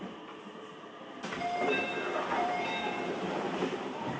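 Train sounds at a station platform. About one and a half seconds in, a loud hiss of noise starts suddenly and carries short squealing tones, and there is a sharp click near the end.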